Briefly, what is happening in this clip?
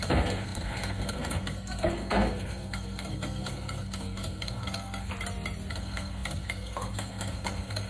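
Wire whisk beating egg yolks in a stainless steel saucepan, a fast continuous clatter of the wires against the pan, as warm cream is added little by little to temper the yolks without scrambling them. A few louder knocks of the whisk against the pan stand out.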